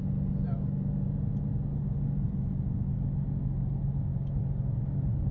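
Steady road and engine noise heard inside a car cruising at freeway speed: a low, even rumble with a steady hum.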